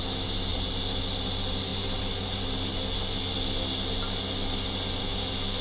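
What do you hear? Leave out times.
TIG welding arc buzzing steadily with a high hiss and a low hum underneath, during a vertical-up open root pass on V-grooved plate.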